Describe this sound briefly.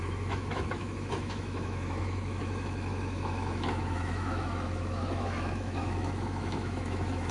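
JCB backhoe loader's diesel engine running steadily under the hydraulic digging work, with a deep hum throughout. A few sharp knocks and scrapes of rock come as the backhoe bucket works the stony bank.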